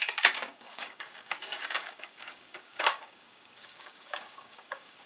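Clicks and knocks of an airsoft sniper rifle's receiver being fitted into its stock. A quick cluster of rattling clicks comes in the first second, followed by scattered single clicks, the sharpest about three seconds in.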